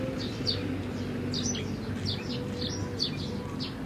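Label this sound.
birds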